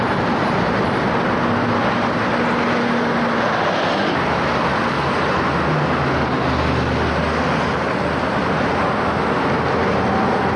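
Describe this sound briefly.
Steady city street traffic noise: buses and cars running past, with engine hums rising and fading as vehicles go by.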